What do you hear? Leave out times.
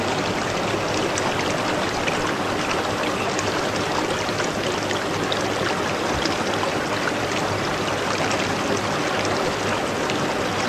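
Aquarium air stones bubbling steadily: a constant watery hiss, dotted with fine popping.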